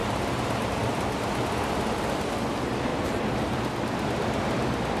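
Kawasaki VN800 Vulcan V-twin engine running steadily, heard close to the exhaust.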